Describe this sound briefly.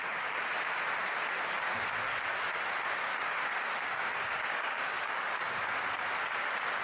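Large audience applauding steadily, a long ovation of dense clapping that keeps up throughout.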